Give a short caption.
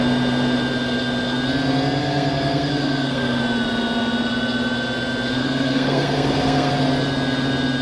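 FPV quadcopter's brushless motors and propellers whining steadily, heard from on board.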